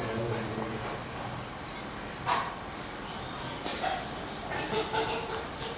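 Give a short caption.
Steady high-pitched hiss or chirring throughout.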